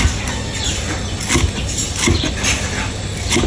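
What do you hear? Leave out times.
Steel cleaver chopping green onions against a round wooden chopping board.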